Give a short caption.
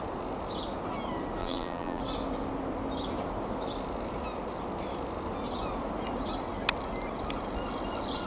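Steady distant drone of a Mooney M20K single-engine light aircraft flying overhead, swelling slightly as it passes.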